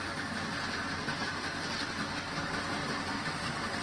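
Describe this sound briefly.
Band saw running and cutting through a thick stack of corrugated cardboard evaporative-cooler pads, a steady noise of blade through cardboard.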